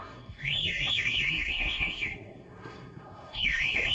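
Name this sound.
whistle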